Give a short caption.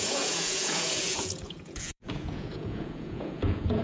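Kitchen sink faucet running full into a nonstick cooking pot held beneath it, water splashing as the pot fills.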